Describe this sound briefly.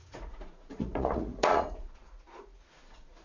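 Irregular scraping and rubbing strokes with occasional sharp knocks, from mortar and stone being worked by hand on a dry-stone wall.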